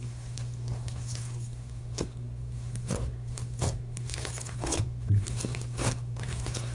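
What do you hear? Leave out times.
Crunchy slime full of foam beads being squeezed and kneaded by hand, giving irregular crackles as the beaded slime is pressed and pulled apart.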